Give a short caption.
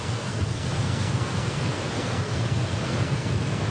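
Surf breaking and washing over a rock jetty, a steady rush of waves with wind rumbling on the microphone.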